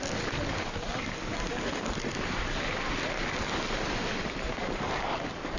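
Skis and ski boots scraping and crunching on snow as a skier moves slowly across the top of a piste, with faint voices of other skiers.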